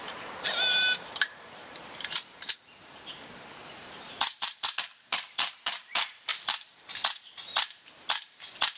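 Airsoft guns firing: a few scattered shots, then from about halfway a steady run of quick single shots at roughly three to four a second, each a sharp crack. About a second in there is a brief high-pitched tone.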